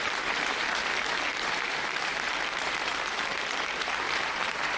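Theatre audience applauding: steady, dense clapping from many hands.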